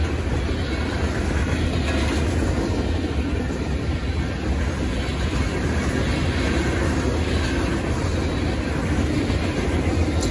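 Freight train of covered hoppers and tank cars rolling steadily past, steel wheels rumbling and clicking over the rail joints.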